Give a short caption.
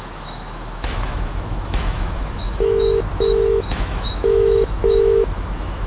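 Telephone ringback tone heard from the caller's end.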